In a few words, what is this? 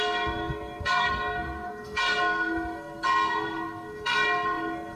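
church bell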